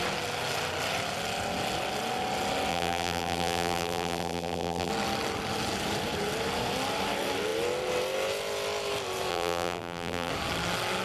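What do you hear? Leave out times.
Demolition derby cars' engines revving hard on a dirt track, their pitch climbing and falling again and again.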